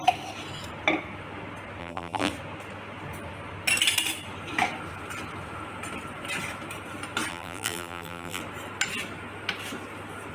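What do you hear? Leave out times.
A metal spoon stirring rice and vegetables in a wet cooking pot, with irregular sharp clinks and knocks against the pot's sides over a steady low hum.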